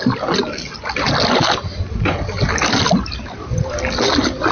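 Small waves slapping and gurgling underneath a pier, with a few hollow, drum-like knocks about a second and a half apart where air is trapped under the pier.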